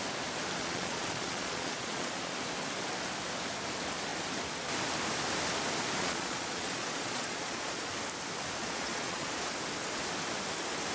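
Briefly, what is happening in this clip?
River rapids rushing.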